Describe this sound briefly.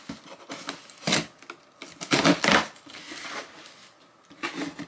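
A cardboard shipping box being opened and its contents unwrapped by hand: plastic and paper packaging crinkling and rustling in irregular bursts, with small knocks and clicks from handling.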